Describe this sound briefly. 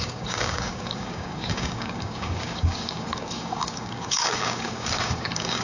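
Someone eating crunchy cheese puffs: faint, scattered crunches and chewing.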